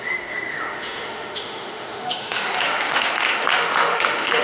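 Basketball bouncing and players' shoes hitting the hardwood court during live play, a quick run of sharp knocks over the second half. Earlier, a steady high tone holds for about a second.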